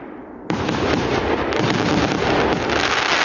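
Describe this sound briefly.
1088-shot firework cake firing a dense barrage of shots and bursts.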